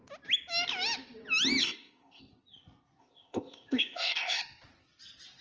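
Indian ringneck parakeet calling: two whistled phrases that bend up and down in pitch, one about half a second in and another about three and a half seconds in, with a few sharp clicks between them.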